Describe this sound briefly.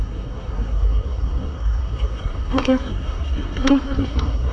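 Honeybees buzzing around an open hive, with single bees buzzing loudly close by now and then, several times over the stretch.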